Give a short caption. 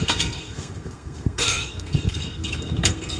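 Wood fire crackling with irregular sharp pops in an Onetigris Rubicoid folding wood stove, with sticks knocking against the stove's metal as they are fed in.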